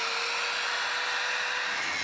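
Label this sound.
angle grinder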